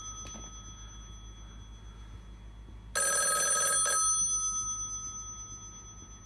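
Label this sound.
telephone bell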